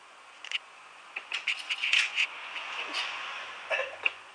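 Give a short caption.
Adult cat eating dry kibble from a steel bowl through the wire bars of a crate.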